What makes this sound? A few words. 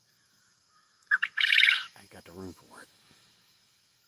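bird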